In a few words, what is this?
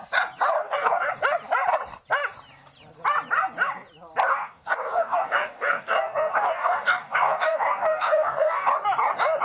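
dog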